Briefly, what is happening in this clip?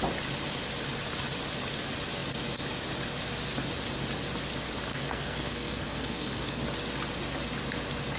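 Dough dumplings frying in hot oil in a DeLonghi Roto deep fryer: a steady bubbling hiss, with a few faint clicks.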